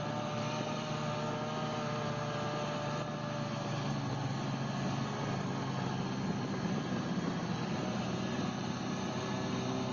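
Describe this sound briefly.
Vintage snowmobile engine running under way.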